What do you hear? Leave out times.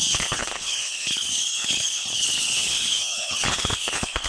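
Ground firework fountains going off continuously: many overlapping short falling whistles over dense crackling and popping.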